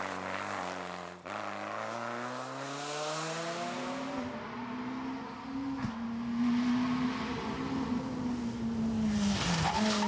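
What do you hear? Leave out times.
Rally cars driven flat out on a tarmac stage, engines revving hard, climbing and dropping sharply on gear changes and braking. There are bursts of tyre noise, and a few passes are cut one after another.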